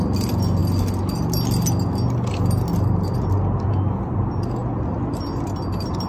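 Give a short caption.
Metal climbing gear (carabiners and cams on a harness) clinking and jingling in scattered small clicks, over a steady low rumble.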